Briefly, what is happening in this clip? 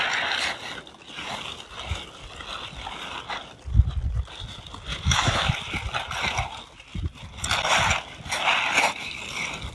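Plastic tarp rustling and crackling in several bursts as it is shaken out and spread over snow.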